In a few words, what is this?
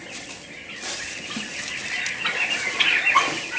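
turkey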